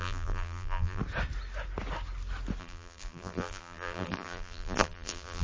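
Pointing dog panting close by, with scattered footsteps and knocks. The knocks are loudest near the end.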